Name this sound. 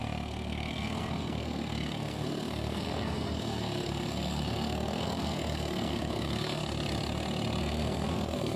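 boat engine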